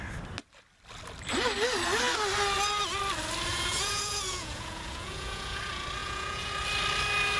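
The electric motor of a small 3S LiPo-powered RC speedboat whining as the boat runs across the water, its pitch wavering up and down with the throttle. A sharp click comes just before the motor starts.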